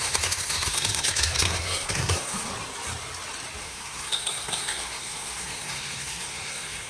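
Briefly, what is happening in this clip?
Battery-powered toy Shinkansen trains running on plastic track.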